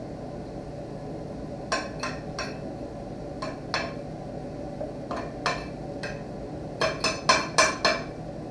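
Metal knife and fork clinking and tapping against the serving dishes while sliced pork tenderloin is moved and plated: scattered sharp clicks, with a quick run of about five near the end. A steady hum runs underneath.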